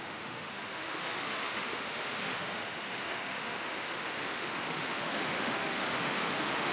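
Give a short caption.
Ocean surf washing in over a rocky shore.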